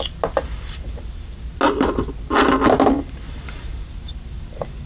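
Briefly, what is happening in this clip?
Small sharp metal clicks and taps of a screwdriver and small parts against the brass mechanism of a vintage Ronson Triumph lighter as its fulcrum screw is pushed out.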